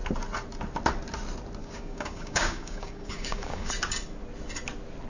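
Irregular light clicks, taps and rattles of hands handling a Silverstone SG13 mini-ITX PC case, its front panel and front-panel cables.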